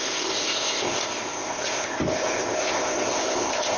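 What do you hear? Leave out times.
Automatic maxi-roll paper band saw cutting machine running: a steady mechanical hum with a held mid-pitched tone and several sharp clacks.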